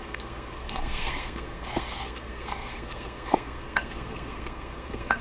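Eating from a ceramic rice bowl with a spoon: short breathy sniffs as mouthfuls are taken, and the spoon tapping the bowl several times, the later taps with a brief ringing clink.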